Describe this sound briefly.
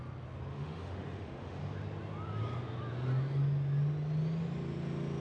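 International Harvester Pro Farm pulling tractor's turbocharged 466 cubic inch diesel with a Borg Warner S400 turbo, revving up under full throttle on a pull.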